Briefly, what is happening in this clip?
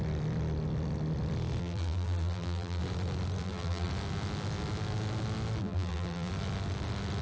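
1972 short-stroke 750 Norton Commando's parallel-twin engine at racing speed, heard from on board with wind rush. The engine note climbs as it accelerates.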